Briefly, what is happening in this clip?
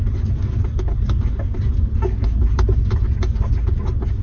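Newborn puppies suckling at their mother: many small wet clicks and smacks over a steady low rumble.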